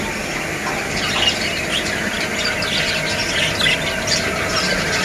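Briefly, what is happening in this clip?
A flock of budgerigars chattering, with many short, overlapping chirps.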